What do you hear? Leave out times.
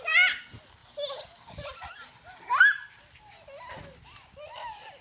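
Young children's high-pitched play vocalisations.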